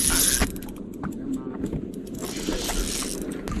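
A brief rustle of something brushing the microphone, then a fishing reel being cranked: fine, rapid mechanical clicking over a low steady rumble as a bass is reeled to the boat.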